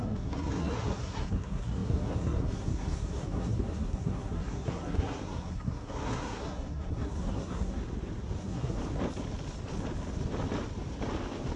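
Wind buffeting the microphone of a camera carried downhill at speed, with the hiss of snow scraping under the rider swelling on turns, about six seconds in and again near the end.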